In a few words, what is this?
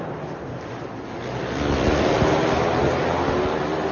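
racing karts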